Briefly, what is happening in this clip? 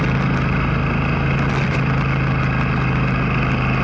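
Motorcycle engine running steadily under way, heard from a camera mounted on the bike, a low drone over a constant rush of noise.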